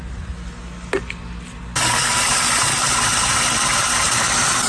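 A stream of water pouring through a funnel into the empty plastic tank of a one-gallon pump sprayer, filling it. The steady rushing starts suddenly about two seconds in, after a single click.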